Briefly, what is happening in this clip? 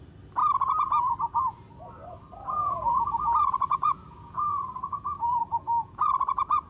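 Zebra dove cooing.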